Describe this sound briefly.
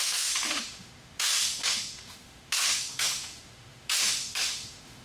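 Short, sharp swishing slaps in quick, irregular runs from a padded bite suit and a helper's stick, as a Malinois puppy grips and tugs the suit leg.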